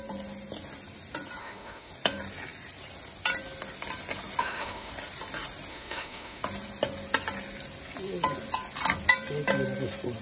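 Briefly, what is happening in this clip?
Ground spices and fried onions sizzling in hot oil in a stainless steel pan, while a metal slotted spoon stirs and scrapes them, clicking sharply against the pan many times.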